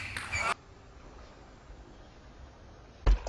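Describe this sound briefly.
Table tennis ball clicking sharply off the bats and table in a quick run of rally hits.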